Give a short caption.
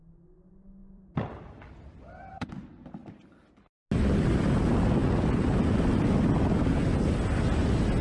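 Loud, steady roar of a helicopter in flight heard from its open door, rotor and engine noise mixed with wind rushing over the microphone.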